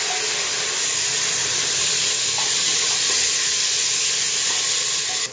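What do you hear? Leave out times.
Freshly added chopped tomatoes sizzling in hot oil and fried spice paste in a pressure cooker, stirred with a spatula.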